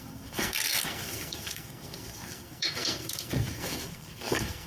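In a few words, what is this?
hand tool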